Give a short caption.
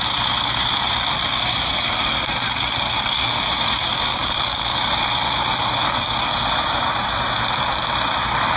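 Racing karts' small engines running together in a pack around a dirt oval, a steady continuous buzz of several engines with no single kart standing out.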